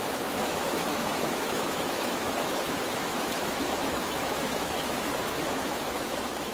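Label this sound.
stream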